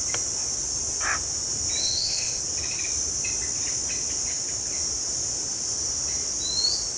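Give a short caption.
Steady high-pitched insect chorus.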